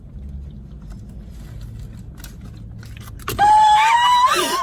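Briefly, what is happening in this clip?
Two women laughing hysterically.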